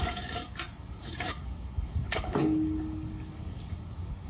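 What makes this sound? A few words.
jack stand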